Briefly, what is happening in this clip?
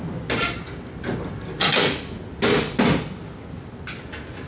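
Sharp plastic clacks and knocks as the plastic panel parts of a ceiling-cassette air conditioner's indoor unit are handled and fitted, among them a corner cover of the decoration panel.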